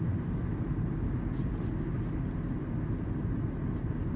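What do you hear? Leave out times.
Inside the cabin of a moving Volkswagen car: a steady low rumble of engine and tyre noise at a constant pace.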